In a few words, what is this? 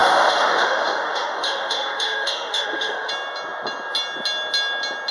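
train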